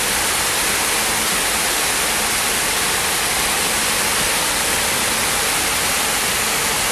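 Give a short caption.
Water spilling steadily over a tiered rock cascade into a pond: an even, unbroken rush of falling and splashing water.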